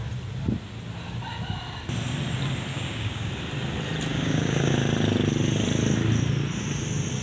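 A single long animal call, about two seconds long, loudest in the middle of the stretch. A short knock comes about half a second in.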